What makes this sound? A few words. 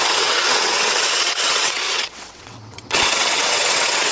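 electric chainsaw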